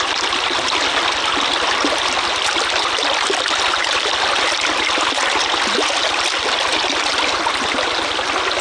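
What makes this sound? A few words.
stream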